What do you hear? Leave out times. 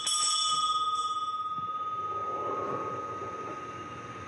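Altar bells rung at the elevation of the consecrated host.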